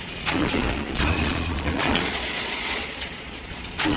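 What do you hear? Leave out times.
Multi-station transfer die stamping press running.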